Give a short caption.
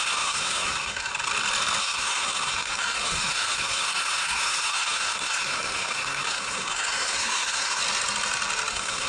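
Small electric drive motor of a radio-controlled Porsche model car running at high throttle under PWM control.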